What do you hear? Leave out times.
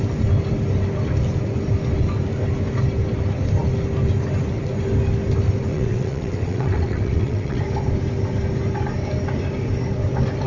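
Claas Tucano 470 combine harvester running steadily while cutting grain, heard from inside the cab: a low engine and threshing rumble with a constant whine over it.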